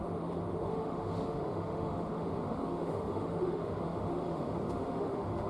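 Steady low hum of a restroom ventilation fan, with a couple of faint clicks near the end.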